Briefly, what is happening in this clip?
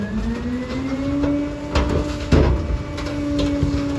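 Garbage truck's engine and hydraulics running under load.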